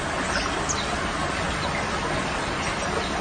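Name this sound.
ambient noise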